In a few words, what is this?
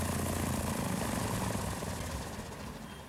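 airplane engine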